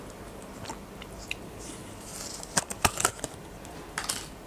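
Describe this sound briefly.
Close-miked mouth sounds of eating soft Thai desserts: wet chewing, lip smacks and small sharp clicks.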